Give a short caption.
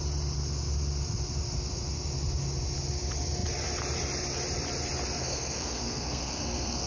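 A steady, unbroken high insect chorus over a low rumble.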